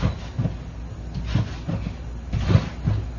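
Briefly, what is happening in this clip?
Thread seal tape being wrapped around a small threaded air fitting by hand: irregular soft clicks, rustles and knocks from the handling.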